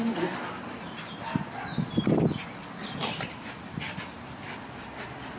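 Yorkshire terrier puppies and a small white dog play-fighting, with short vocalizing from the dogs that is loudest about two seconds in.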